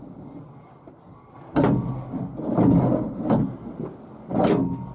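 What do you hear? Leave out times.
Home-made steel bike rack being slid and worked in a pickup bed, with a run of scrapes and knocks as the bare lower end of its support bar drags and digs into the bed tray. The bar has no wheel fitted yet.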